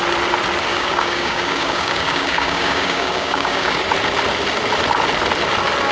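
Steady rushing hiss of wind and road noise while riding a Nanrobot LS7+ electric scooter, with a faint hum that comes and goes and a few light clicks.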